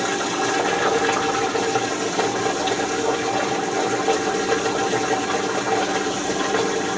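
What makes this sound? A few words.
washing machine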